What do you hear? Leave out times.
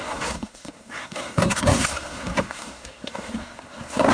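Cardboard box and plastic packaging being opened and handled by hand.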